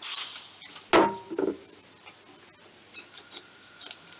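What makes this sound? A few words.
aerosol spray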